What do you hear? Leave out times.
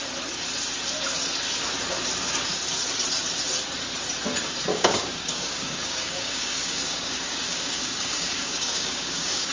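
Thick sausage gravy simmering in a cast iron skillet: a steady bubbling hiss with a few sharper pops.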